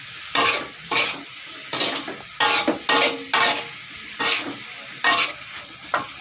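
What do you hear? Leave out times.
Metal spatula scraping and stirring chopped tomatoes and chilies in a wok over a steady sizzle of frying.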